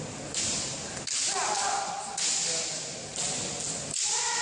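Kendo bout: bamboo shinai clacking and striking about six times, with two short shouted kiai, echoing in a large gym hall.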